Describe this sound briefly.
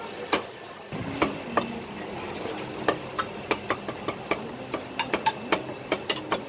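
Meat cleaver chopping roast duck on a thick wooden chopping block: sharp knocks at irregular intervals, sometimes several in quick succession, over a steady background din.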